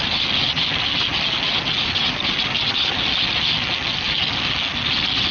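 Steady engine and road noise of a vehicle travelling at speed on a highway: a low rumble under a strong, even hiss, with no breaks or changes.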